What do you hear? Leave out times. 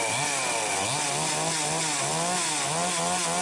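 Chinese 5200 two-stroke chainsaw idling.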